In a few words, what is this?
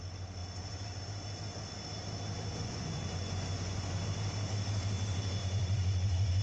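diesel locomotive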